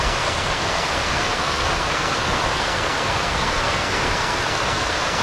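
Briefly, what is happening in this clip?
Steady rush of a large waterfall heard through the forest, even and unchanging.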